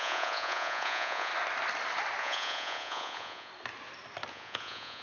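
Basketball dribbled on a wooden sports-hall floor: a run of sharp separate bounces from about four seconds in, after a loud wash of court and crowd noise in the hall.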